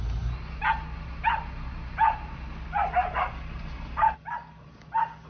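Dog barking repeatedly in short, sharp barks, about a dozen of them, roughly two a second.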